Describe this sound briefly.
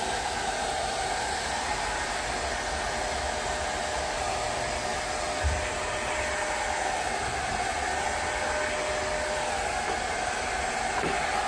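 Handheld hair dryer running steadily on its low setting: an even blowing rush with a steady hum.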